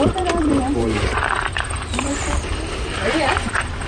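Low, indistinct voices with a few clicks and rustles of things being handled, over a steady low rumble.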